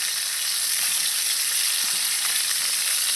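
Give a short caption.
Chicken and zucchini frying in oil in a very hot wok: a steady sizzle.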